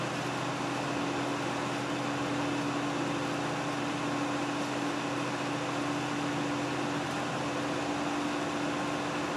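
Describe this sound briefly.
Diesel train running along the line, heard from inside the car: a steady engine hum over even running noise.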